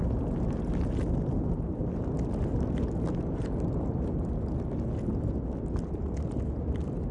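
Steady low underwater rumble, with faint scattered clicks and ticks over it.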